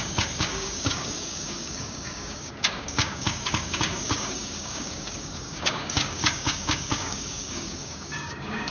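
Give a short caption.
NeoDen7 pick-and-place machine running in production.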